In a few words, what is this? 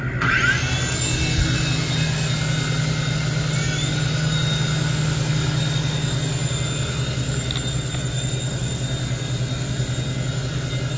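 RC helicopter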